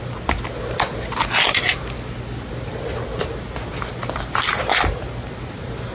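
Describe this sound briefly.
Phone box packaging handled by hand: the cardboard box tray and the packed cable and accessories give scattered sharp clicks and brief rustles.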